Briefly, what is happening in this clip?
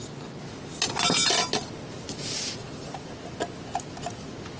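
Brass bezel ring and hand tools handled on a workbench: scattered clicks, taps and clinks.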